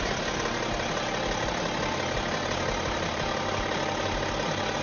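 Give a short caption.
BMW SUV engine idling steadily as the car's tyre presses slowly down onto a soccer ball.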